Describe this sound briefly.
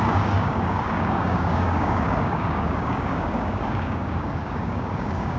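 Car traffic on a city street.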